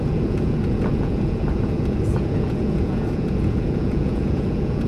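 Steady low rumble inside the cabin of a Boeing 737-800 taxiing, its CFM56 engines at low taxi thrust, with a few faint clicks.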